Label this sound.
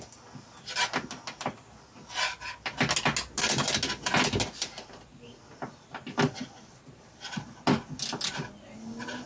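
ratchet wrench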